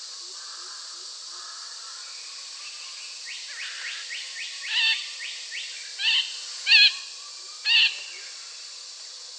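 Long-tailed parakeet calling: four short, harsh notes in the second half, the loudest about seven and eight seconds in, preceded by a quick run of rising chirps. A steady high hiss lies underneath.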